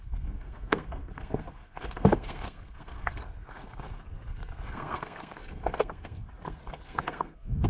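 Irregular knocks, clicks and scuffs of a mountain bike on a rough, stony track, over a steady low rumble.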